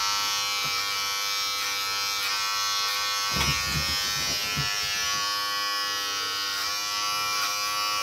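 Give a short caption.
Electric hair clippers buzzing steadily while cutting hair.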